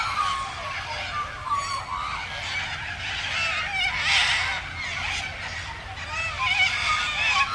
One Tree Hill, South Australia - Early Morning Cacophony